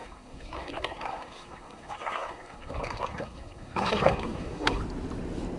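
Small splashes and water sloshing in shallow water as a landing net is moved through it. About four seconds in, the sound changes suddenly to a steady hiss with a low hum.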